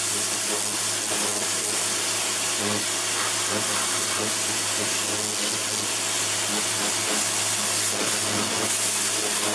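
Kärcher pressure washer running steadily, its motor and pump giving a constant hum under the hiss of the water jet spraying onto a plastic sun lounger.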